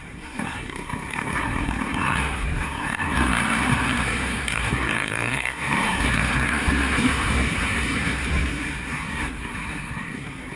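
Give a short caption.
Motocross dirt bike engine heard up close from the bike itself, revving up and falling back again and again as it rides the track, with irregular low thumps on the microphone.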